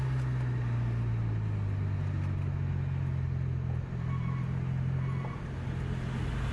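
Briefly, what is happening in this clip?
Bus diesel engine heard from inside the cab, pulling hard. Its note climbs, breaks off at gear changes, sinks as the throttle eases, and climbs again. A few passing whooshes come as lorries go by close alongside.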